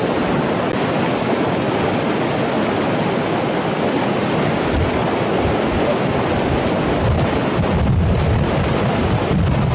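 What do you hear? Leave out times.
Shallow river rushing over a stony bed, a steady hiss of flowing water.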